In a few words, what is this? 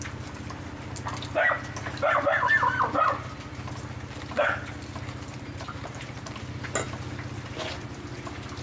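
knife chopping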